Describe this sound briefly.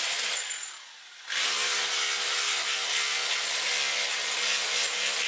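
Bosch hammer drill with a spade bit hammering, chipping ceramic floor tiles off a concrete slab. It runs in long bursts with a handful of short pauses.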